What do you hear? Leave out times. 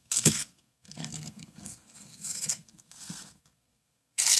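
Foil wrappers crinkling and rustling in bursts as foil-wrapped eggs are handled, with a few sharp clicks and knocks of small toy cars set down on a table.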